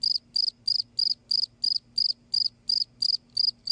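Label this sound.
cricket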